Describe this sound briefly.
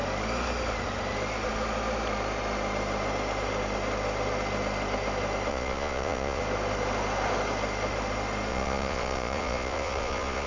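Triumph Explorer three-cylinder motorcycle engine running at a steady road speed, with a broad rush of noise.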